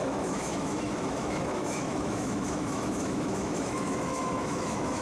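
MTR Tsuen Wan Line M-Train running through a tunnel: steady wheel-on-rail rumble with a low hum. About four seconds in, a steady high whine comes in, the traction motors' whine that Hong Kong railfans call the train's 'ghost howl'.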